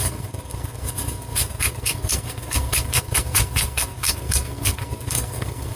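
Neutrik etherCON connector being screwed together by hand: a run of sharp clicks, roughly four a second, that starts about one and a half seconds in and stops about a second before the end.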